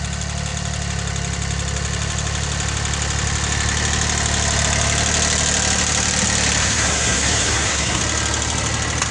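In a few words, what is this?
tractor engine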